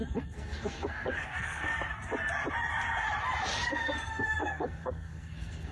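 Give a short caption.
Gamefowl roosters crowing over and over, about six long crows spread through.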